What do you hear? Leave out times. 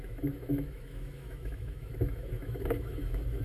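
Muffled low rumble of wind and water around a moored floating clubhouse, heard through a GoPro's waterproof housing.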